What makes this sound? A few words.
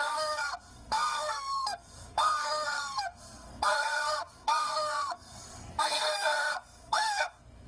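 rubber chicken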